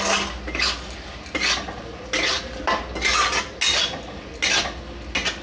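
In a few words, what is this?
spatula stirring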